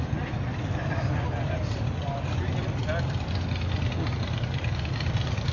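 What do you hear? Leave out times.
Steady low rumble of car engines running, with people talking in the background.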